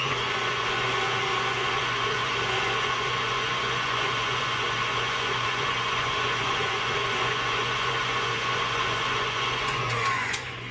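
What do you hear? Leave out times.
Electric mixer beating eggs into cookie batter.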